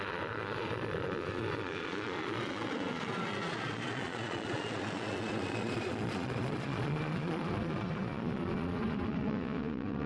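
Airbus A321 twin-engine jet airliner at take-off thrust, climbing out and passing overhead with a loud, steady roar. Its engine whine slides down in pitch as it goes over, about halfway through.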